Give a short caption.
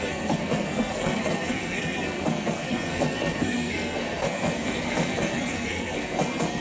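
LHB passenger coaches of an express train passing close by at speed without stopping.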